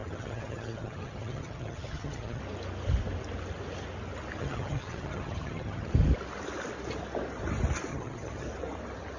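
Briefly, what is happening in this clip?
Steady rush of flowing river water, broken by a few short, dull low bumps.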